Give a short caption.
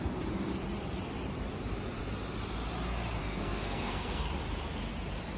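City street traffic.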